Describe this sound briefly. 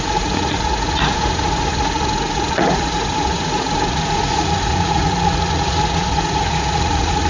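Small benchtop cue lathe motor running steadily with a constant whine as it spins a pool cue shaft.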